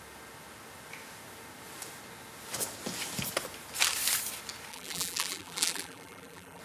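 Sheets of paper rustling and being handled, with a few soft knocks of movement, in several short spells from about two and a half to five and a half seconds in, over a faint steady hiss.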